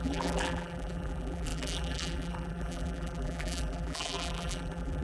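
Arrows clicking and rattling as they are pulled from a traffic cone, and a recurve bow being picked up and handled: a few short bursts of light clatter, the sharpest a little after four seconds.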